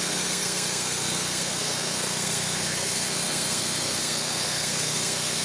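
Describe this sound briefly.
Portable bandsaw mill with a Honda gas engine sawing through a tulip tree log: a steady high saw hiss over the engine running under load.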